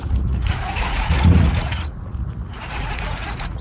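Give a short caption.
Baitcasting reel being cranked to bring in a hooked bass.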